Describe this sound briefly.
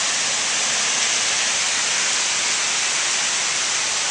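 Heavy rain pouring steadily during a rainstorm, a dense, even hiss with no let-up.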